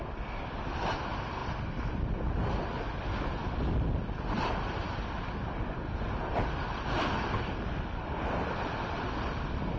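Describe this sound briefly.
Heavy wind buffeting the microphone on a sailboat under way, over water rushing and splashing, with short sharper splashes scattered throughout.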